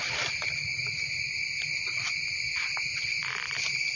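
Steady, high-pitched chorus of insects such as crickets or cicadas, with scattered soft footfalls and a brief rustle about three and a half seconds in.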